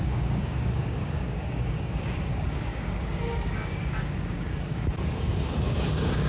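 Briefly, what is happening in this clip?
Street traffic, a steady low rumble of cars and motorbikes.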